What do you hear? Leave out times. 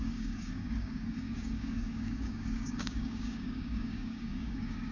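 Air fryer running just after being switched on, its fan giving a steady hum.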